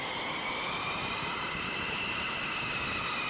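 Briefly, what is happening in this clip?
F-16C Block 52 fighter's Pratt & Whitney F100 turbofan running at ground idle.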